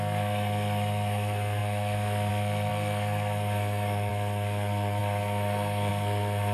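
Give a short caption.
DA-100 twin-cylinder two-stroke petrol engine and propeller of a 40% scale Super Cub RC float plane, heard close up from on board.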